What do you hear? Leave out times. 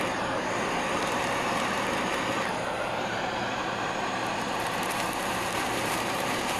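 Handheld kitchen blowtorch burning with a steady hiss as it sears skin-on fish fillets (aburi), the flame flaring yellow where oil renders out of the fish skin.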